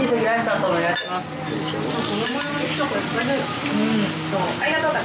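Food sizzling on a teppanyaki griddle, a steady hiss, with voices talking under it and a sharp clack a little over a second in.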